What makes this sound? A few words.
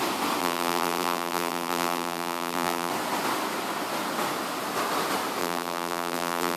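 running water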